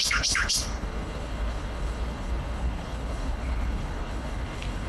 berlin, maybachufer - night bird
night bird aside the street, unimpressed by cars and pedestrians.